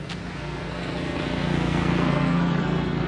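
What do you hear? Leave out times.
A road vehicle's engine running with a steady hum over background hiss.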